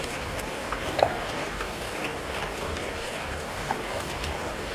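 Steady trickle of running water, with scattered faint ticks and a soft knock about a second in as a small cardboard box is handled.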